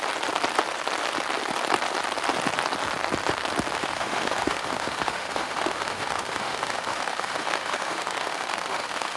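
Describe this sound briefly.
Steady rain falling on a tarp shelter and tent, with scattered single drops ticking close by.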